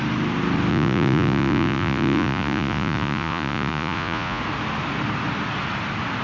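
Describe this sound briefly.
Colorado & Southern 2-6-0 steam locomotive No. 9 working through the trees.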